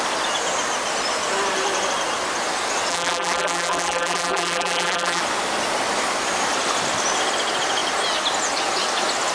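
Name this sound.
birds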